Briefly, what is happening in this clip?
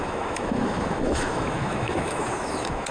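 Wind gusting on the microphone over a steady wash of river water.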